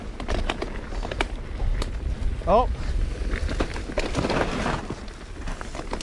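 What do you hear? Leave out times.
Mountain bike riding fast down a dirt singletrack: wind buffeting the camera microphone over the crunch and rattle of tyres and bike on the loose, dry trail.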